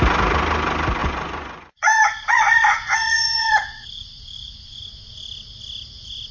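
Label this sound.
engine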